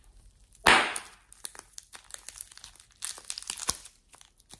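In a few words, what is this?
slime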